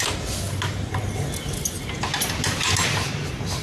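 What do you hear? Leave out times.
Scattered light metal clinks and taps from hand tools and a metal exhaust clip being worked onto a motorcycle's slip-on muffler joint.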